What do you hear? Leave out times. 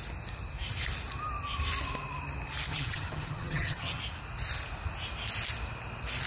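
An unidentified nocturnal bird call.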